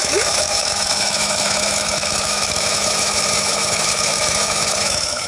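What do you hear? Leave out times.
Electric hand blender with a chopper attachment grinding dry pan-toasted bonito flakes and small dried anchovies into a fine powder.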